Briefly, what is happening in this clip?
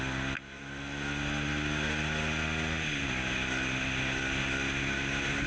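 Sport motorcycle engine accelerating through the gears.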